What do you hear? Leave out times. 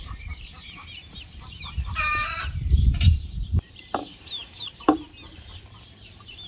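Chickens clucking.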